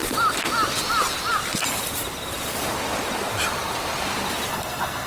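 A bird calls in a quick run of about six short, arching notes during the first second and a half, over a few sharp clicks and knocks of camping gear being handled. A steady outdoor hiss runs underneath.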